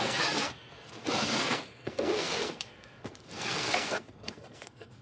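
A cardboard shipping box being slid and turned on a tabletop: four rasping scrapes of about half a second each, then a few light knocks near the end.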